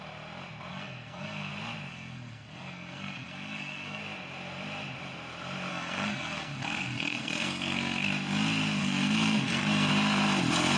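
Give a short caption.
Small sport quad (ATV) engine revving up and down as it is ridden, its pitch rising and falling repeatedly and growing louder as it comes closer.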